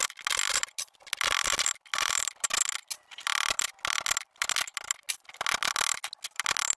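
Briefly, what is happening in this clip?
Copper pipe pieces being squeezed flat with pliers on a steel block.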